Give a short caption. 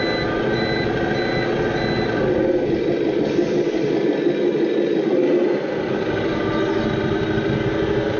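Radio-controlled scale Scania truck's onboard sound module playing a simulated diesel truck engine running, its pitch shifting a little as the truck drives.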